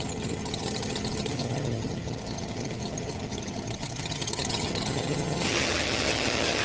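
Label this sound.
drag car engine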